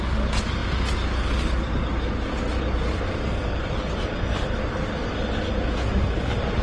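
Steady low rumble of outdoor background noise, even throughout, with a faint hum and a few light ticks.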